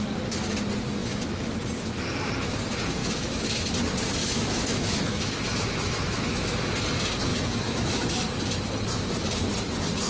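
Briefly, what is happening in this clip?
Mercedes-Benz OM 924 LA four-cylinder inline diesel engine of an OF-1722M city bus running steadily, with a rattle of loose parts over the engine note.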